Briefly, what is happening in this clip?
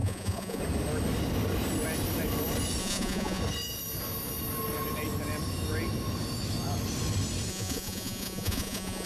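Freight train of double-stack intermodal well cars rolling past close by: a steady rumble of steel wheels on rail, with thin high-pitched wheel squeals that come and go.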